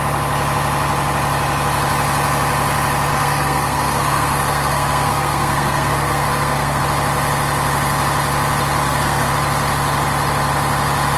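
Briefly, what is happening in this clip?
Truck engine running steadily to drive the hydraulics of an Effer 210 6S knuckle-boom crane while its extended boom is moved, an even drone with a steady higher whine over it.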